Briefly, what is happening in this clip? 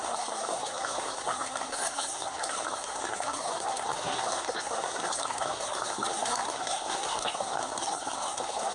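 Pot of sheep bone curry boiling hard on the stove: a steady, busy bubbling of water and meat.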